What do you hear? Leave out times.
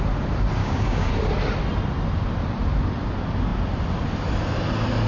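Street ambience of motor traffic on a busy city avenue: a steady rumble of passing vehicles that swells several times as nearer ones go by.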